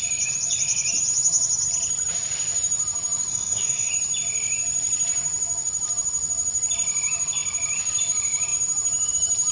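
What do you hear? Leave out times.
A steady high-pitched insect drone.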